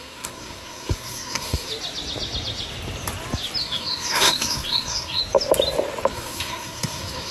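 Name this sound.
bird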